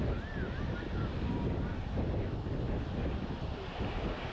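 Wind buffeting the microphone, a steady low rumble, over the wash of waves on a sandy beach, with faint distant voices of beachgoers.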